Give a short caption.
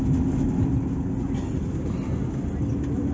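Airliner cabin noise heard from inside the cabin: a steady low rumble with a constant hum.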